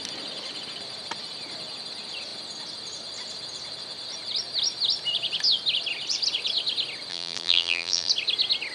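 Masked yellowthroat (arañero cara negra) singing a rapid, jumbled series of high notes from about halfway through, over a steady high insect drone.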